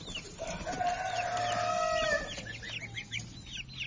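A rooster crows once, a long call of about two seconds starting about half a second in, over the steady peeping of chicks and goslings.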